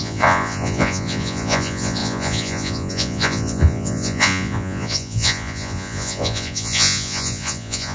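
Thick, wet soya-chunk masala being scraped out of a pan into a baking tray and spread with a wooden spatula. It makes faint squelches, with light knocks and scrapes of the spatula against the tray and a few sharper knocks.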